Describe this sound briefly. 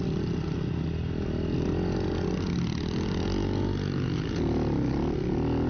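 A Honda CRF110 pit bike's small single-cylinder four-stroke engine, heard close up while riding a dirt trail. Its note rises and falls with the throttle.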